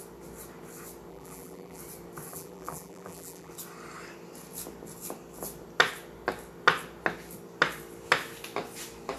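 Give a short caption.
A spatula tapping and scraping against a glass baking dish as dough is pressed flat into it.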